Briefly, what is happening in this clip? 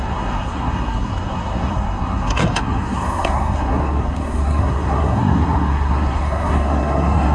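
Steady low outdoor rumble.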